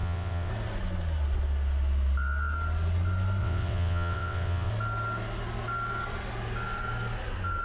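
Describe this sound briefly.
John Deere wheel loader's diesel engine running with a snow pusher, its speed rising and falling again and again as it works.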